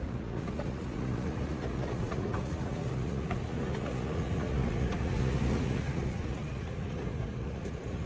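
A vehicle on the move: steady low engine hum with road rumble and a few faint rattles.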